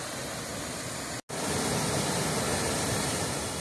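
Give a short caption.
Small creek waterfall and rapids rushing steadily.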